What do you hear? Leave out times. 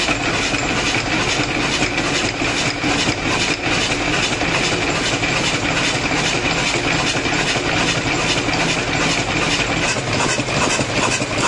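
Brons stationary diesel engine running steadily, with a fast, even mechanical beat from its firing and valve gear.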